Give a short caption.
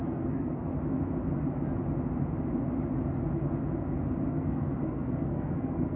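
Steady in-flight cabin noise of a Boeing 737 MAX 8 on descent: an even, low drone of airflow and its CFM LEAP-1B turbofan engines.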